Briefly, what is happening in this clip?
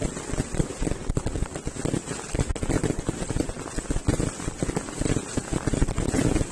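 Fireworks display.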